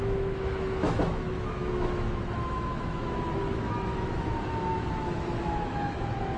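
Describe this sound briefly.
Electric commuter train braking into a station.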